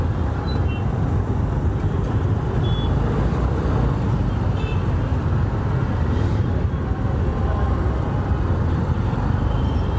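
Slow-moving traffic jam of scooters, motorcycles and auto-rickshaws: a steady low rumble of idling and creeping engines close around a two-wheeler.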